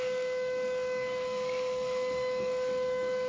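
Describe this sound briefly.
Vacuum cleaner running with a steady high whine and hiss as its hose sucks dirt out of a car's floor and door sill.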